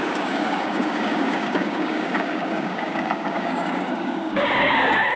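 Mini RC tractor's small electric motor and gears running steadily as the toy tractor drives across sand pulling its trolley. It gets louder about four and a half seconds in, then stops abruptly.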